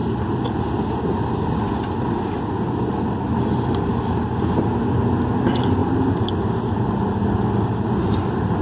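A person chewing and biting into a burger, with a few faint short clicks, over a steady low hum.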